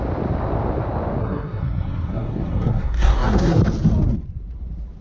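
Steady wind and road noise as a small motorbike rides. About three seconds in comes a loud crash, lasting about a second, as the bike goes down onto the road; then it falls much quieter.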